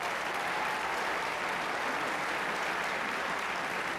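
Audience applauding, a loud and steady round of clapping.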